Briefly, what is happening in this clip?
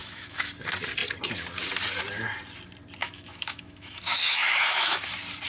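Ganzo G7531-CF folding knife slicing through a sheet of printer paper.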